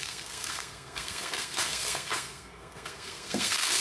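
Bubble wrap rustling and crinkling as it is handled and pulled off a box, louder near the end.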